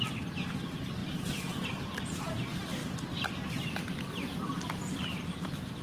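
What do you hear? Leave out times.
Scattered short chirping and clucking animal calls, with a few sharp clicks, over a steady low background hum.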